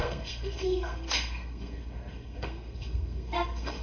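A dog whining in short, soft calls, with one sharp click a little over a second in.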